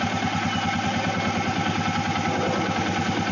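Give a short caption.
Polaris 500 HO ATV's single-cylinder four-stroke engine idling steadily.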